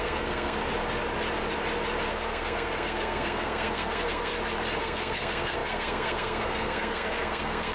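Medium crescent stencil brush dry-rubbing paint onto the painted tray surface in quick repeated strokes. The strokes are clearest in the second half, over a steady low hum.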